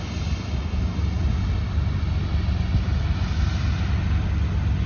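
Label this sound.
engine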